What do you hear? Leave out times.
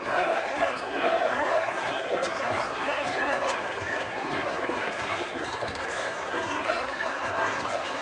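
Basketball game sound in an arena: a ball bouncing on the hardwood floor under scattered voices from players and crowd.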